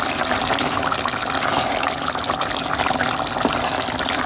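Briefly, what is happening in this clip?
Chunks of meat simmering in liquid in a metal pot, bubbling and sizzling steadily, with occasional clicks as a wooden spoon stirs.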